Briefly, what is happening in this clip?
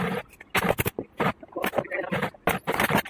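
Dark upholstery material being handled and dragged across a sewing-machine table, giving irregular crackles, scrapes and sharp clicks.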